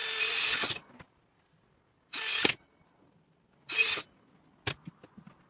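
Cordless circular saw cutting through a thin wooden bed slat in three short bursts: the first about a second long, then two briefer cuts. A few light knocks follow near the end.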